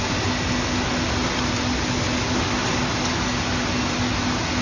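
Muller Martini Corona C18 perfect-binding line and its delivery conveyors running: steady machine noise with a hum that pulses several times a second.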